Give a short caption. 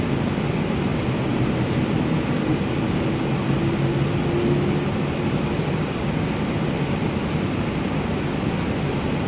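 Light rail train heard from inside the car while it runs: a steady rumble and hiss.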